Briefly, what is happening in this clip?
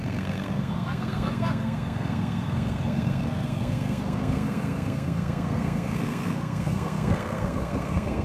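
Motorcycles riding through city traffic, heard from among them: a steady low engine and road rumble.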